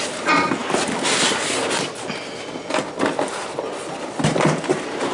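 Cardboard packaging being handled: a flat cardboard box is slid and lifted out of a large shipping carton, with rustling, scraping and a few knocks.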